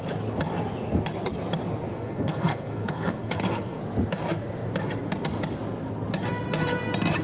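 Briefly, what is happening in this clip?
A long metal ice cream paddle knocking and scraping against the inside of a stainless steel freezer well as thick ice cream is worked, in many quick clanks and scrapes.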